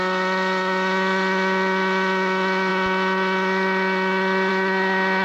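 A steady buzzing hum held at one unchanging pitch throughout, with a faint click about three seconds in.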